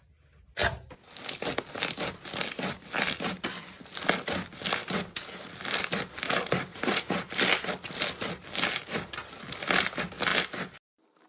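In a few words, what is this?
slime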